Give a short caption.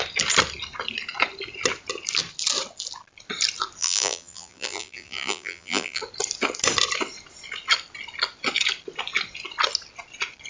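Close-miked chewing and wet mouth sounds of a man eating spaghetti and breaded cheese nuggets, many small smacks and crunches.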